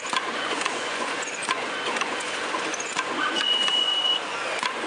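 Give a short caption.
S12T-L automatic screw-fastening machine running: a steady mechanical hiss and clatter with scattered clicks.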